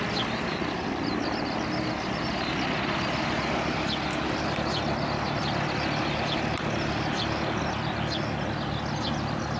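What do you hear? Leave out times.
Cessna 172P Skyhawk's four-cylinder piston engine and propeller running at low power.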